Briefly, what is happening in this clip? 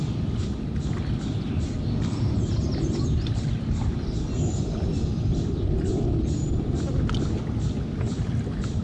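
Outdoor lake ambience: a steady low background rumble.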